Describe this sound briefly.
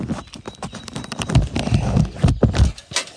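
Handling noise from resetting a small squirrel and chipmunk trap: irregular clicks and knocks as the trap is worked.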